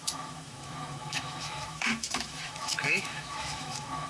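Small metal clicks and clinks from a thin copier charging grid and pliers as the grid is stretched and hooked onto its corona electrode, a few separate clicks with the loudest about two seconds in.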